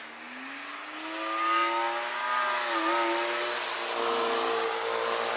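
Cars on a wet racetrack accelerating toward the listener, growing louder as they approach. One engine note climbs steadily, wavers briefly about two and a half seconds in, then a second engine note holds, over a hiss of tyres on wet tarmac.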